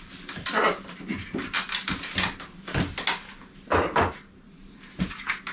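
Scattered knocks and handling sounds: a small wooden toy rowboat being fetched and set down on a wooden desk, with irregular short knocks, the loudest around three and four seconds in.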